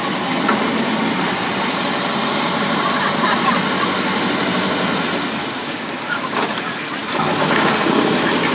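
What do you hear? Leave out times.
An engine running steadily under a haze of wind noise.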